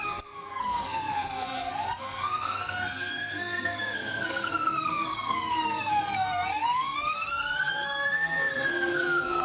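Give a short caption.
Emergency vehicle siren wailing.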